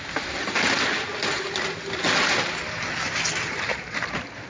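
Pumpkin vines and leaves rustling as pumpkins are pulled and handled, with two louder swishes, about a second in and just after two seconds.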